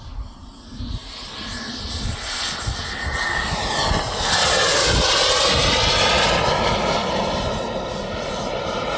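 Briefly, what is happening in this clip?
Turbine engine of a radio-controlled model jet making a pass.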